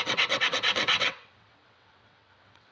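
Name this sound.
file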